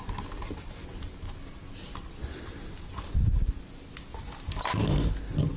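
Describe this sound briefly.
Hands working on a plastic toy train locomotive: a screwdriver takes out its screws and the chassis is pulled from the body, giving scattered plastic clicks and knocks.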